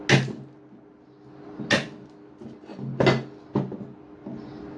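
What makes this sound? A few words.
tin snips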